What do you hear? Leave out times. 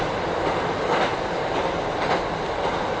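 Onboard running sound of a JR Hokkaido KiHa 40 diesel railcar, its wheels clicking steadily over rail joints.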